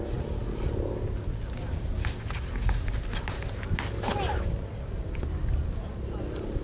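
Hammer throw in progress: a run of sharp clicks and scuffs in the middle as the thrower turns in the concrete circle. A steady low wind rumble on the microphone and faint distant voices run underneath.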